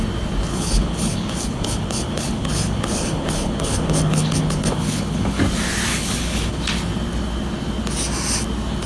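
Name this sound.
pencil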